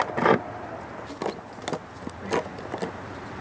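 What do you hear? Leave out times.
Hand rivet gun squeezing aluminum Olympic blind rivets into aluminum trailer skin: a run of about ten sharp metallic clicks and snaps at irregular spacing.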